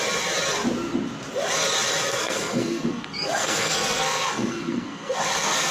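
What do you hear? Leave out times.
Wide-format inkjet banner printer printing.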